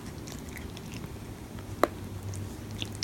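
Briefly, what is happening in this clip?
A domestic cat grooming its paw, licking and nibbling at its toes: faint, scattered wet mouth clicks.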